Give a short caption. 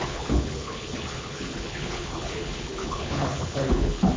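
A steady hiss runs under a few sharp knocks of pool balls being struck and colliding on the table, with faint voices in the background.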